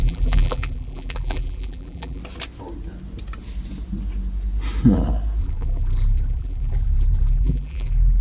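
A person biting into and chewing a cheese and onion pasty, with crisp crunches of the pastry and crinkling of its paper bag, and a short rising hum from the eater about halfway through. A steady low rumble runs underneath.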